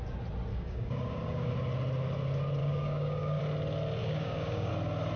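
Car engine running at low revs with a deep, steady exhaust note as the car rolls slowly forward, the pitch rising slightly about two seconds in, echoing in a concrete parking garage.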